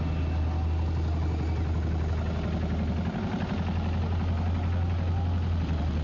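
Caterpillar Challenger rubber-tracked tractor's diesel engine running under load as it pulls a weight-transfer sled: a loud, steady low drone with a brief dip about halfway through.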